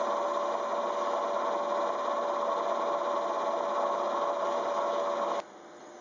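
A stationary 583 series train's cab-car motor-generator and blowers running behind the side louvres, a loud steady whine over a hiss. About five and a half seconds in it cuts off suddenly to a much quieter steady hum.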